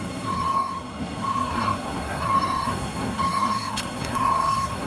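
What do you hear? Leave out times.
Front-loader garbage truck backing up, its reverse alarm beeping evenly over the running diesel engine.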